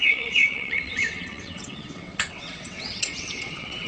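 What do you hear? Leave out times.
Songbirds chirping and trilling in repeated bouts of quick high notes, over a steady background hiss.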